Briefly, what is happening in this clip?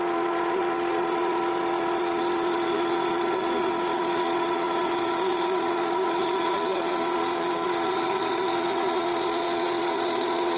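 Heavy farm machinery running flat out at constant speed: a loud, steady, high-pitched drone that holds one pitch throughout.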